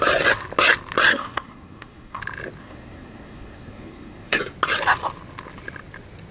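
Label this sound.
spoon and pot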